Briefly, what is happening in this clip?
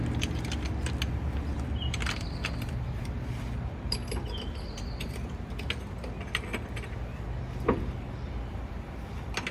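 Scattered light metallic clicks and clinks of metal hardware being handled, over a low steady hum.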